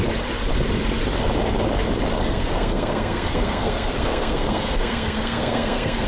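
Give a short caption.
Military off-road truck driving through a shallow, stony river, its wheels splashing through the water over the steady rush of the current and wind on the microphone.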